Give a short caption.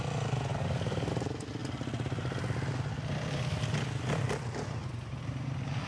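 Several enduro dirt bike engines running and revving as the bikes ride past one after another.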